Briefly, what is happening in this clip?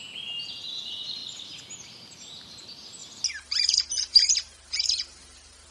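A string of different animal calls. It opens with a fast run of pitched calls and a mix of cries and clicks.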